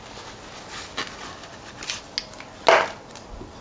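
Handling noise of a small electric vacuum pump being taken out of a fabric drawstring pouch: soft rustling with a few light clicks, and one sharp knock about three seconds in.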